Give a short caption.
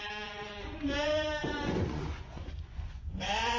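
Sheep bleating: three long bleats, the last two louder than the first.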